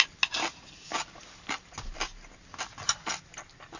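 A person eating close to the microphone: chewing and wet mouth clicks, irregular, a few a second, mixed with light clicks of wooden spoon and chopsticks.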